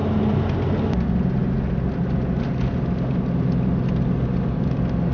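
Toyota LandCruiser 70-series towing a caravan: steady engine and road noise while driving. The engine note changes about a second in.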